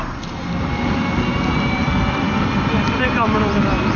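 Steady low rumble of an open-sided passenger rickshaw travelling along a road, with a faint steady high whine from about a second in. A man's voice starts near the end.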